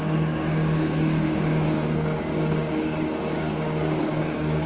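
Home-built remote-controlled electric-drive lawn mower running, a loud steady mechanical hum over a wide rushing noise.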